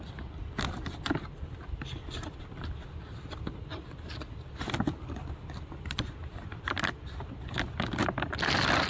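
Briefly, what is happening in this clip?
Plastic tarp crinkling and rustling as it is handled and spread out.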